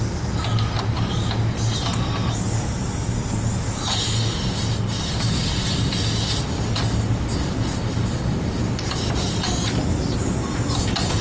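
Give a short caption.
Small clicks and short scraping rubs from a refrigerant charging hose's threaded fitting being screwed by hand onto a vacuum pump's port, over a steady low hum.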